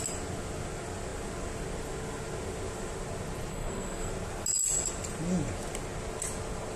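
Metal spoon clinking and scraping against a small glass bowl as cucumber salad is scooped into it, with a few light clinks near the start and the loudest clink about four seconds in. A brief voiced hum follows about a second later, over a steady background hum.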